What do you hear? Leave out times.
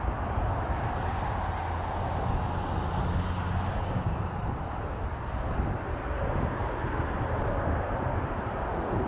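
Steady road traffic noise from cars on a multi-lane city road, heard while riding along among them.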